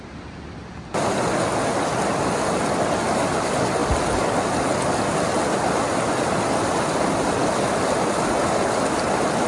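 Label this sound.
river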